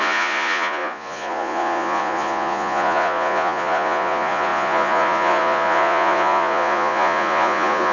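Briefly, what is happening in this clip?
Electric juicer running under load, its motor whining steadily as spinach is pushed down the feed chute and shredded.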